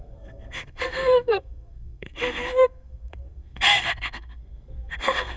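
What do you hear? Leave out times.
A woman sobbing.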